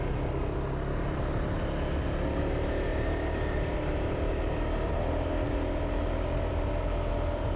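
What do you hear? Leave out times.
Honda PCX 150 scooter on the move, heard from the rider's camera: its single-cylinder engine running, with pitch shifting slowly as it speeds up and slows, under steady wind noise on the microphone.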